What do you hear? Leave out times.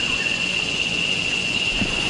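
Forest ambience: a steady, high-pitched insect drone.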